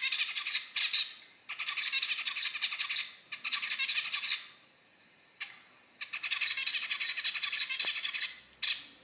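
Male zebra finch singing: three long runs of rapid, high notes with short breaks between them and a couple of short single notes, stopping a little after eight and a half seconds in.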